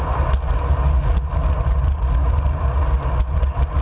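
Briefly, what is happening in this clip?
Wind buffeting a handlebar-mounted action camera's microphone on a moving bicycle, a heavy steady low rumble, with scattered sharp knocks and rattles as the bike rolls over cracks and bumps in the pavement.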